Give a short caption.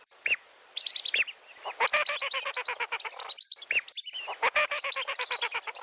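A flock of whistling ducks (lesser and wandering whistling ducks) calling in dense bouts of high, chattering whistles.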